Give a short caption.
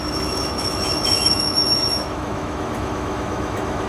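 A GWR InterCity 125 High Speed Train rolling past at close range: the Mk3 coaches' wheels rumble on the rails.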